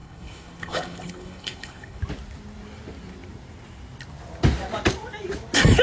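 Low background with faint voices, then a quick cluster of sharp thumps and knocks near the end.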